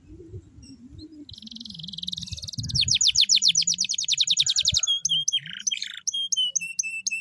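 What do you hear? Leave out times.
Domestic canary singing: a buzzy opening phrase, a rapid trill, a few slower piping notes.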